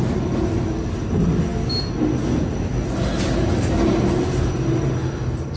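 Kone machine-room-less traction elevator car in motion: a steady low rumble and hum of the ride inside the car, with a short high beep about two seconds in.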